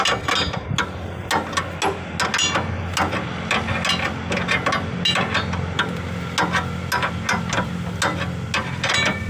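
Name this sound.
ratchet wrench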